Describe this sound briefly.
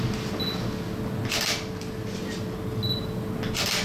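Sleep-lab room sound.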